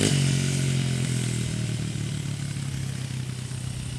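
Dirt bike engine running at a steady pitch, fading gradually as the bike rides away.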